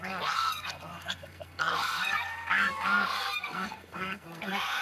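Several geese honking over and over in bouts, with shorter, lower calls mixed in among them.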